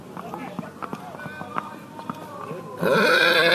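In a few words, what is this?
horse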